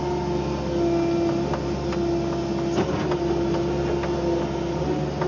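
Komatsu hydraulic excavator heard from inside its cab: the engine and hydraulics run with a steady whine that shifts a little in pitch as the boom and bucket work, with scattered clicks and knocks throughout.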